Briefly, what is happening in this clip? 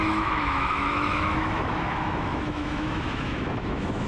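A car drifting: its engine revving up and down over and over while the tyres squeal and skid.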